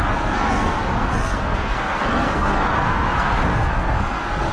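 Steady outdoor rumble of road traffic on the bridge, mixed with wind buffeting the microphone.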